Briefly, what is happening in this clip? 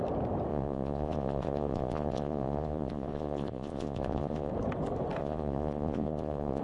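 Wind buffeting the camera's microphone: a steady, loud rumble, with scattered faint clicks throughout.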